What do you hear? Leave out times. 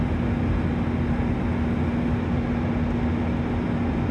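Boeing 737-800 in flight heard from inside the cabin at a window seat over the wing: a steady, unchanging rush of engine noise and airflow with a constant low hum running under it.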